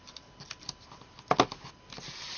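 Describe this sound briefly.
Desk handling sounds while paper crafting.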